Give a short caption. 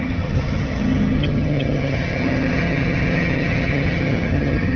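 Small outboard motor pushing a fishing kayak at speed, running steadily at one pitch, with the rush of water from the wake.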